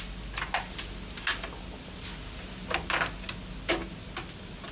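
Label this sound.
cassette deck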